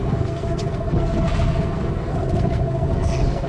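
Small wooden fishing boat's engine idling with a steady drone, over a low rumble of wind and water.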